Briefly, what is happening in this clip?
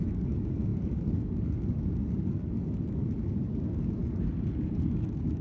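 Steady low rumble of a jet airliner heard inside the cabin as the plane rolls along the ground: engine noise and wheel rumble, with no distinct events.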